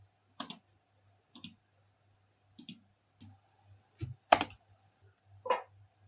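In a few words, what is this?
keyboard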